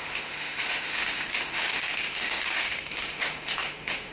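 Tissue paper and wrapping paper crinkling and rustling as hands squeeze and gather it tightly around a bouquet's stems, in quick irregular crackles that are loudest about halfway through.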